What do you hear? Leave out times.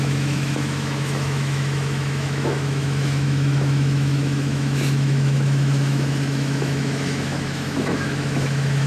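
An engine running steadily, a low even hum that swells slightly in level.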